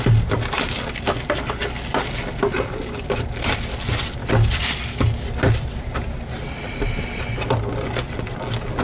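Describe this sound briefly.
A trading-card hobby box being opened and a foil card pack torn open by hand: crinkling, tearing and scattered sharp clicks and taps of cardboard and wrapper.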